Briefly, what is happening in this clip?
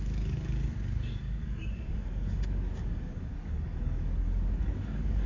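Car driving along a wet street, heard from inside the cabin: a steady low rumble of engine and tyre noise, with a couple of faint ticks.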